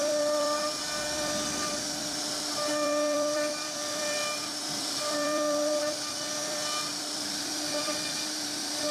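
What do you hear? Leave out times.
CNC router spindle running as its bit carves a wooden panel, a steady high-pitched whine and hiss. A humming tone under it cuts in and out in short stretches as the machine moves.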